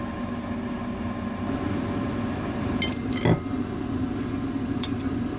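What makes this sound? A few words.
cutlery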